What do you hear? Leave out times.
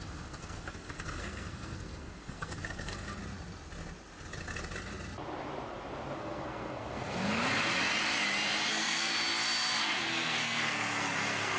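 Supercharged Chevy 350 V8 in a Mazda REPU pickup idling with a rough, pulsing beat.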